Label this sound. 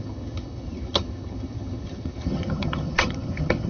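food preparation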